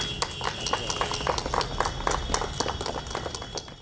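A small group clapping by hand, the individual claps scattered and uneven, growing quieter toward the end.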